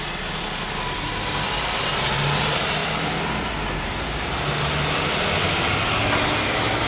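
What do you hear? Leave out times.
Steady road and engine noise of a car driving slowly, heard from inside the car.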